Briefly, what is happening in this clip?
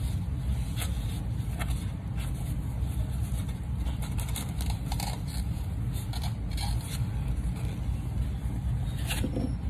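Plastic crinkling and rustling from disposable gloves and a piping bag as thick lotion is squeezed into a plastic applicator.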